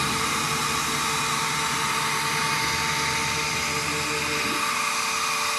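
CNC router spindle running with a steady high whine over a broad noise.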